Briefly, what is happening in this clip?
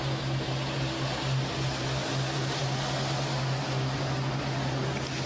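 A boat's outboard motors idling with a steady low hum, over a constant hiss of wind and water on the microphone.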